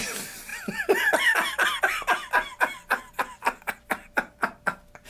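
A man laughing hard: a long run of quick 'ha' bursts, about four to five a second, each dropping in pitch, trailing off near the end.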